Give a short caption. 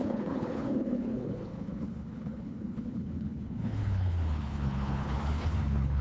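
Several performance cars accelerating and revving as they drive past, their engine pitch climbing and dropping with each pull and pass.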